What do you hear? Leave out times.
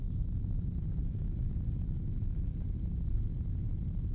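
Cabin noise of a Boeing 777-200 taxiing on the ground: a steady low rumble from the engines and rolling gear, with a faint steady high whine over it.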